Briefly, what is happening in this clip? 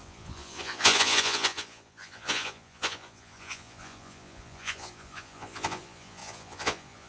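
Water running from a garden hose into a plastic shishiodoshi pipe and splashing out into a tray. Scattered sharp knocks and clatters sound over the running water.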